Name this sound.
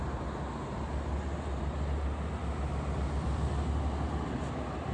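road traffic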